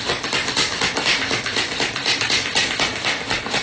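A deck of tarot cards being shuffled by hand: a rapid, even run of card clicks, about eight a second.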